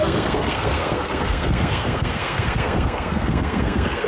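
Swift river current rushing past a kayak, with wind buffeting the microphone in low gusts. The water runs fast here because of a rocky riverbed beneath.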